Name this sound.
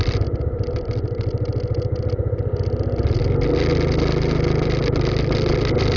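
vehicle engine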